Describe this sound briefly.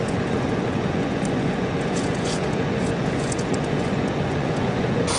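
Steady engine rumble: the drone of emergency vehicles and a search helicopter over the canyon, with no distinct events.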